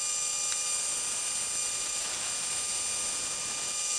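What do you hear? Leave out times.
Mini lathe running while turning a mild steel bar: a steady motor whine with a high hiss.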